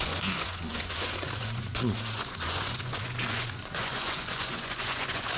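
Clear plastic bag crinkling and rustling as hands grip, pull and tear at it to unwrap a packed part.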